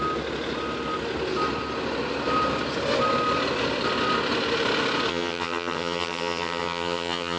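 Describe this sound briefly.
Seagrave fire engine backing up.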